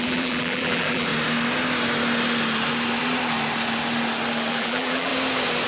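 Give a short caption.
Pulling tractor's engine running loud at full throttle down the track, holding one steady high pitch.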